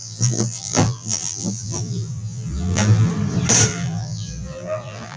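Clicks and knocks from a steel ruler being handled on a drawing board, a line ruled along it and the ruler lifted off with one sharp clack near the end, over faint background noise.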